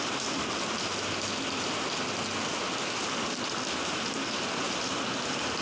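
Steady rain-like hiss, with a few faint clicks as a knife pries the thin steel E-laminations out of a small transformer core.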